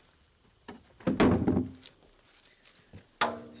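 A wooden board lid being handled and set down on its frame: a light knock about a second in, then one loud, heavy wooden clunk, and a small tap near the end.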